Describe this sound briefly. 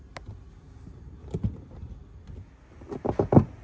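A cat clawing and biting at a cardboard box: irregular scrapes, scratches and knocks of claws and teeth on cardboard, coming in bursts with short pauses.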